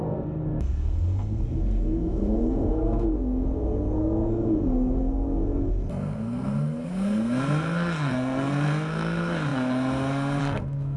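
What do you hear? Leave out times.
BMW G80 M3's twin-turbo S58 inline-six exhaust running through SSR race downpipes, in a run of edited clips: rising and falling rev sweeps under acceleration, and stretches of steady cruising, with the sound jumping at each cut. Some clips are recorded right at the exhaust tips, others inside the cabin.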